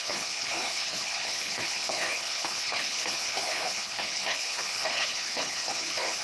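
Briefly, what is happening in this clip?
Ginger-garlic paste, green chillies and curry leaves sizzling in hot oil in a pressure cooker, with a metal spoon stirring and knocking against the pan in frequent clicks.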